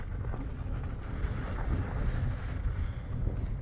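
Wind buffeting the action camera's microphone as the e-bike rolls along, a steady low rumble with a rushing hiss over it.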